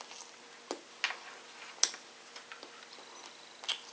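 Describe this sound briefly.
Close-up eating sounds: a man chewing chicken and biryani rice eaten by hand, with many short wet mouth clicks as he bites and pulls meat off a chicken-leg bone.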